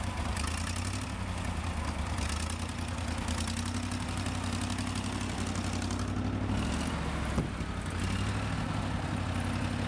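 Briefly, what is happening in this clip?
Wisconsin VP4 air-cooled flathead V4 engine running, its speed shifting a couple of times, with a few sharp pops. The owner says it is running way out of time and short of fuel.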